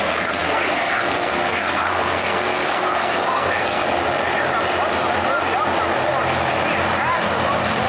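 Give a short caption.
A pack of Bandolero race cars with small single-cylinder Briggs & Stratton engines running flat out around a short oval, a steady loud buzz with short rises and falls in pitch as cars pass and lift for the turns.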